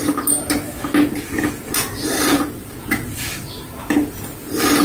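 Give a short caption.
Knife blade being drawn repeatedly through a handheld pull-through knife sharpener.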